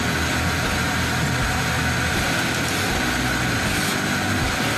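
Shop vacuum running steadily, its hose sucking debris off an engine block.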